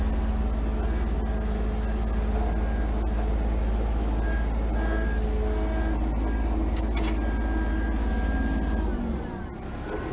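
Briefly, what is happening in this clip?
Diesel engine of a John Deere F1145 front-mount mower running steadily under way, heard from inside its enclosed cab, a little loud in there.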